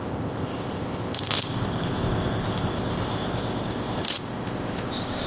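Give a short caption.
Balearic saddle bush-cricket (Parasteropleurus balearicus) stridulating.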